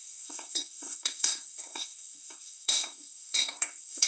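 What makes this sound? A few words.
frying onions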